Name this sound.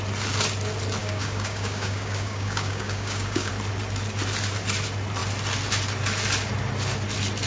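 cling film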